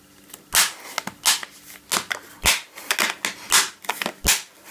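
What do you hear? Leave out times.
Plastic coin-tube lids in a silver-coin monster box being pressed and worked by hand: sharp clicks and snaps at irregular intervals, some loud and some faint.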